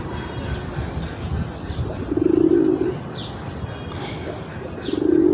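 A bird calling in the background: a low, pitched note repeated about every three seconds, with fainter high chirps in between.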